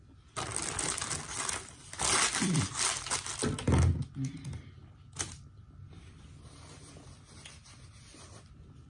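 Paper fast-food bag being torn open and crinkled, in loud rustling bursts over the first few seconds, with a thump at about four seconds in. After that come only faint small clicks of handling.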